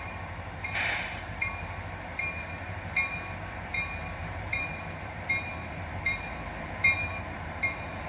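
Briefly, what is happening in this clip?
Montana Rail Link diesel locomotives approaching, their low engine rumble growing steadily louder.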